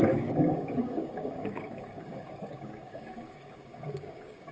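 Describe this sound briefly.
Scuba regulator breathing heard underwater.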